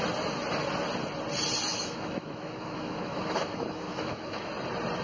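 Komatsu PC200F tracked harvester with a 370E harvester head working: its diesel engine and hydraulics run steadily, with a short hiss about one and a half seconds in and a few sharp knocks after that.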